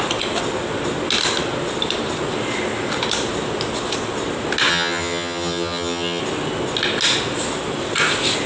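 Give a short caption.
Light, irregular clicks and taps of thin subtraction-board strips knocking together as they are gathered and laid into their wooden box, with a few louder knocks among them.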